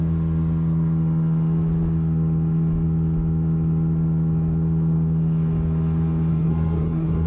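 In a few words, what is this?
outboard motor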